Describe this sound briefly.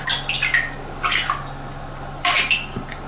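Cat pawing at the water in a toilet bowl, fishing for wet toilet paper: a run of small, irregular splashes and drips.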